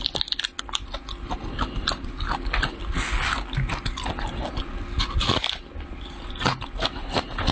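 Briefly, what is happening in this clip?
Close-miked chewing of a mouthful of dried, crushed red chili flakes: a dense, steady run of small crisp crunches and crackles.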